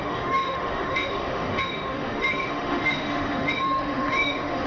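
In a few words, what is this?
diesel locomotive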